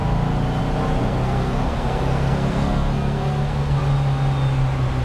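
Porsche 356's air-cooled flat-four engine on twin Solex 40P11 carburettors running steadily, heard from inside the car.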